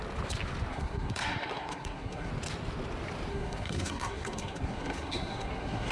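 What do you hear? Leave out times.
Bicycle being ridden along a rough surface: a steady low rumble of tyres and rushing air, broken by scattered knocks and rattles.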